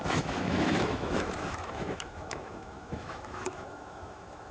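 Footsteps crunching through snow, slowing to a stop about one and a half seconds in, followed by three short sharp clicks.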